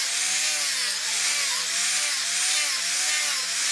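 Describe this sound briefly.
Electric angle grinder fitted with a sanding disc, running under load as it sands a hardwood block. A steady whir with hissing abrasion.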